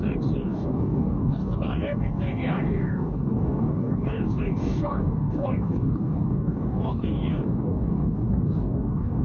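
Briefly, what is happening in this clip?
Steady wind buffeting the microphone and road rumble from a scooter riding along a paved road.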